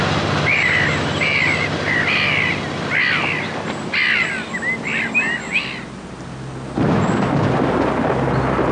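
Gulls calling over a ploughing tractor, with a steady low engine hum beneath. The calls stop about five and a half seconds in, and a second later a low rumble of thunder sets in.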